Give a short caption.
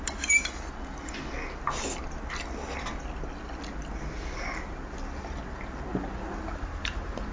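Eating sounds: wet chewing and slurping with scattered small clicks, over a steady low hum.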